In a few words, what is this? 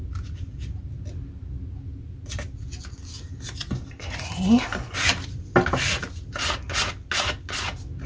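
paper rubbing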